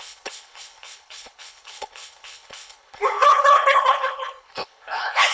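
Fine-mist pump bottle of makeup setting spray misted at a face in quick repeated squirts, about four short hisses a second for about three seconds. Then two bursts of laughter.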